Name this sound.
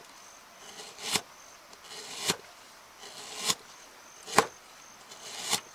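chopping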